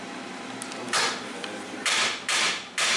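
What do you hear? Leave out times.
Metalwork on a steel chassis frame rail.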